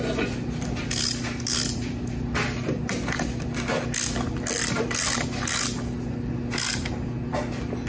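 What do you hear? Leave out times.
Hand ratchet wrench clicking in short, uneven runs as bolts are tightened on the top plate of an air suspension bag.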